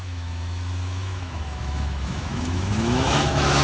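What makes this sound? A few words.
car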